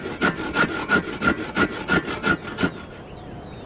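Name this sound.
handsaw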